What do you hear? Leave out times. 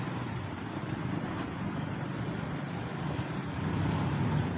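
Close-range street traffic in slow, congested stop-and-go flow: engines of motorcycles, cars and a passenger jeepney running close by.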